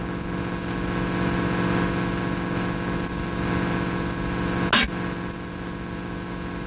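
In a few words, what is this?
sound effects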